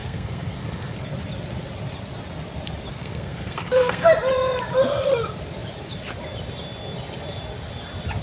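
A rooster crows once, about four seconds in, a call of several linked syllables lasting about a second and a half, over a steady low background rumble.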